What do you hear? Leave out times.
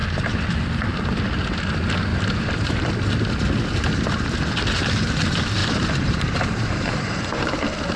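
Steady rumble of wind on the microphone and knobby tyres rolling over a dirt trail on an electric mountain bike, with scattered clicks and rattles from the bike.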